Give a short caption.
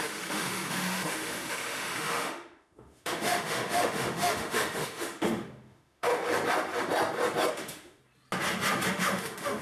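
Cordless impact driver driving screws through plywood into wooden rails.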